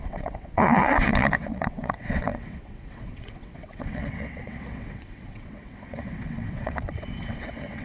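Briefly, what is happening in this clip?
Sea kayak being paddled on calm water.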